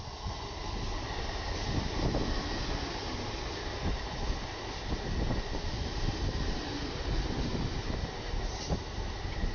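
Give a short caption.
Medha three-phase EMU local train passing close by at speed: a loud, steady rush of wheels on rail, with a thin high whine running through it.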